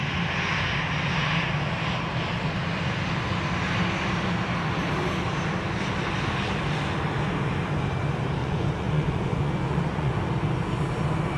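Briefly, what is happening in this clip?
Airbus A320 on final approach, its jet engines at low approach power making a steady rumbling rush.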